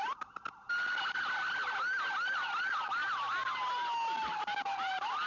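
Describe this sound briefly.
Police sirens sounding together.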